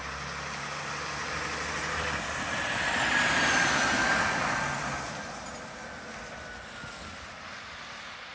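Renault garbage truck's 11.1-litre diesel engine running as the truck drives past, loudest about three and a half seconds in and then fading as it pulls away. A high whistle drops slightly in pitch as it goes by.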